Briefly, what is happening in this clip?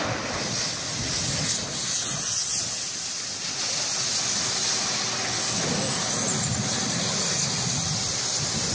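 Gas cylinders on a burning truck bursting.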